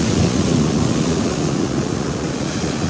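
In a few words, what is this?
ocean waves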